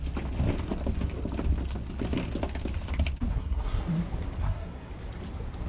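Water splashing and dripping off a cast net full of live herring as it is hauled up out of the water, a dense crackling spatter.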